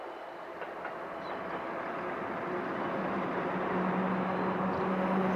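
Iida Line electric train approaching, its running noise growing steadily louder, with a low steady hum coming in about three seconds in.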